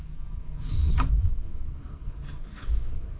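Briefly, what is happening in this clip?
Crankshaft being turned by hand in a bare engine block.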